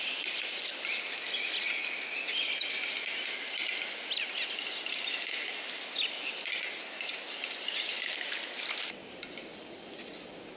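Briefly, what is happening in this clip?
Western capercaillie lek: rapid clicks and scratchy, hissing whetting phrases of displaying cocks.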